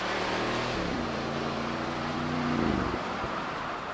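Bentley Bentayga's four-litre twin-turbo V8 running as the car drives by; the engine note steps down in pitch about a second in and again near three seconds, then fades.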